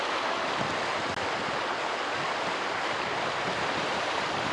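Steady rush of white water running over rapids.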